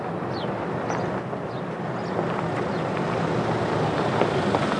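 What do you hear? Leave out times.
Suzuki SUV driving slowly along a dirt track and pulling up, its engine hum growing louder as it approaches.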